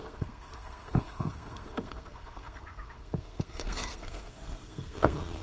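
Irregular knocks and clicks with rustling cloth as fishing gear is handled in an inflatable boat while a fish is reeled in. Clothing rubs right against the microphone, and the loudest knock comes near the end.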